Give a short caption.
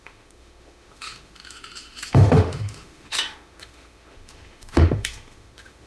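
A metal fork clinking and scraping on a large serving platter, with scattered small clicks.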